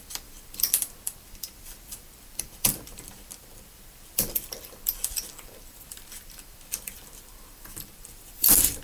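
Small plastic clicks and wire rustling as crimp terminals and wires are worked out of a plastic connector block on a cordless chainsaw's controller, with one sharp, louder click about eight and a half seconds in.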